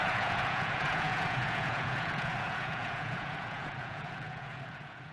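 Punk band's final distorted guitar and bass chord left ringing, fading steadily away to silence as the album ends.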